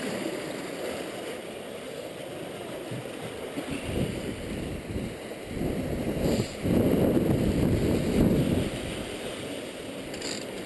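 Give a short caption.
Rushing river water churning through a rotary screw fish trap.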